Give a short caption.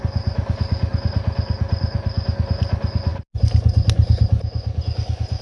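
An engine running steadily nearby with a fast, even thudding beat, its low pulses the loudest thing heard.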